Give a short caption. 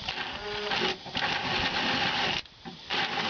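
Cordless drill with a twist bit boring holes through a benchtop board.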